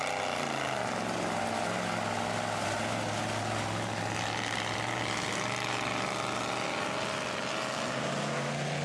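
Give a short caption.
Mud trucks on oversized tractor tires revving hard as they churn through a mud pit. The engine pitch climbs and drops several times.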